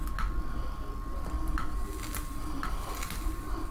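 Small handling noises: a few scattered light clicks and taps as a plastic e-liquid squeeze bottle is worked against a rebuildable atomizer's deck and cotton.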